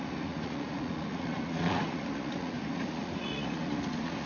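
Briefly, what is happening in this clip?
Heavy tracked excavators' diesel engines running steadily while their hydraulic crusher attachments break up a concrete bridge deck, with a few sharp knocks of concrete cracking and falling.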